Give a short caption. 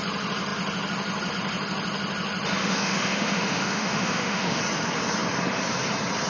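A steady mechanical drone with a low hum, engine-like, that carries on without a break.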